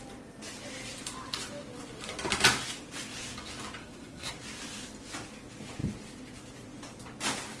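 Crumpled tissue-paper packing rustling as it is pulled out from among small plastic cups in a clear plastic box, loudest about two and a half seconds in, with light clicks and taps of the plastic cups and box being handled.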